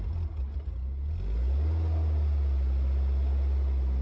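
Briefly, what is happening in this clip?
Replica WW2 Jeep's engine running under way.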